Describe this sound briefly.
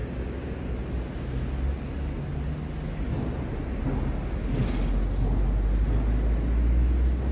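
Steady low diesel rumble of heavy construction machinery.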